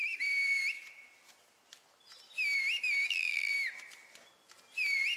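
A woman whistling in the whistled Turkish 'bird language' (kuş dili) with two fingers in her mouth: three loud, shrill phrases of quickly gliding pitch, each trailing off in an echo. The last phrase carries a message meaning 'bring a bag'.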